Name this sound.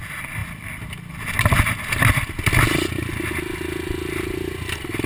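dirt bike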